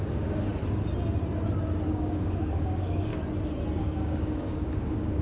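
Steady city street traffic drone with a low engine hum and a held tone. Faint voices sit in the background, and there is one short click about three seconds in.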